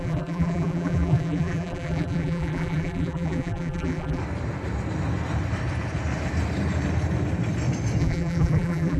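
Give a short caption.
Freight cars of an Alaska Railroad train rolling steadily past: a continuous low rumble of steel wheels on rail, with faint clicks mixed in.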